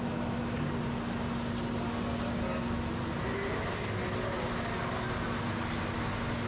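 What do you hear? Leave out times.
Large electric ventilation fan running steadily: a constant droning hum with one steady low tone through it.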